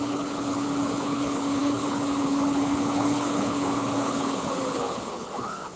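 Chiva bus's diesel engine droning at a steady pitch as it labours through the mud, pouring black smoke; the drone fades out about five seconds in.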